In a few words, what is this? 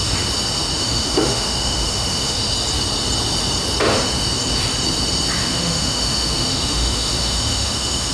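crickets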